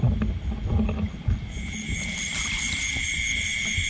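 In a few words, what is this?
insects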